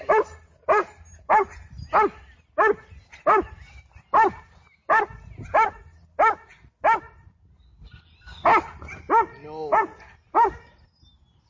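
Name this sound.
dog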